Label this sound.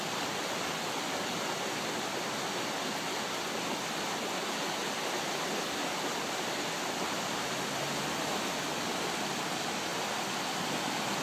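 floodwater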